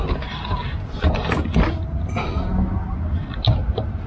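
Scattered small clicks and knocks from a hand working the ignition key and switch under the dashboard of an old Mahindra jeep. The engine does not crank at all, a sign of a failed key connection.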